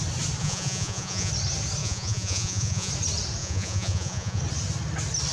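A steady low rumble of wind on the microphone, with high, short, falling chirps from small birds repeating every half second or so.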